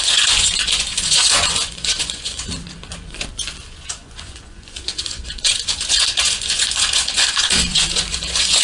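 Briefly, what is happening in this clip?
Foil wrappers of Panini Select Football card packs crinkling and tearing as hands rip them open and peel them apart: a run of sharp crackles with short lulls.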